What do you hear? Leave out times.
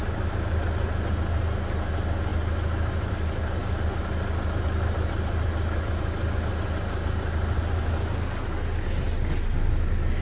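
Nissan Frontier pickup's engine idling steadily, heard from inside the cab while the clutch pedal is held down.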